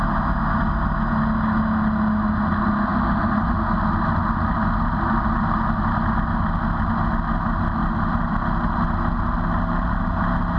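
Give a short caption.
Ducati 848's V-twin engine running steadily under way, with a steady rush of wind and road noise.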